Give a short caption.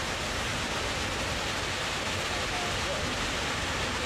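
Seljalandsfoss waterfall: the steady, unbroken rush of water plunging into its pool.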